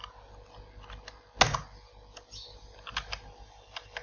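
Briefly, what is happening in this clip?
Computer keyboard typing in irregular short runs of keystrokes with pauses between them.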